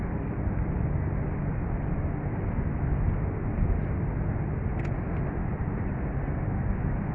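Steady outdoor city ambience: an even low rumble and hiss, with a faint click about four and a half seconds in.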